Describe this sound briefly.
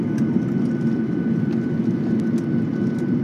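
Steady jet engine and airframe rumble heard inside an airliner's cabin as it taxis after landing, with a faint steady high whine over it and a few light rattles.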